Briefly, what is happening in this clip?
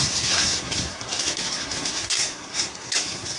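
Clear plastic bag crinkling and rustling as it is handled and pulled open.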